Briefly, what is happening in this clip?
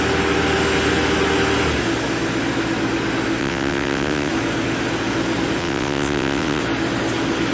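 An engine running steadily with a constant drone.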